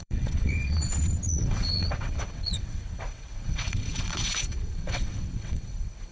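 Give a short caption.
Wind rumbling and buffeting on the microphone.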